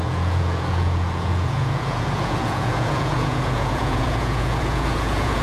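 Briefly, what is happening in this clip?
JR Shikoku 2000 series diesel railcars pulling away from the platform, their diesel engines working under load. The low engine note shifts in steps as the train gathers speed, over the rushing noise of the train running past.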